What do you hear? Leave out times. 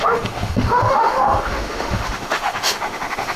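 A dog panting close by, with irregular rustling as its shedding coat is groomed and loose fur is pulled out.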